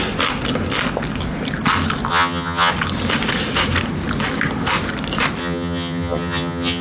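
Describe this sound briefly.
Close-miked eating sounds of a person chewing mouthfuls of rice and flatbread.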